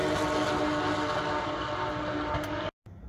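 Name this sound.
race car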